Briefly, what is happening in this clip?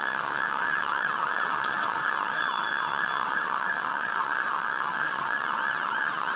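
Fire engine siren on a Mercedes Econic turntable ladder sounding a rapid yelp as the appliance responds through traffic.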